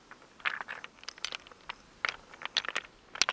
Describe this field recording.
moving about some rocks and pebbles at the beach. shuffling and rummaging. making a pile, then taking it apart, throwing some of the smaller ones over the bigger rocks.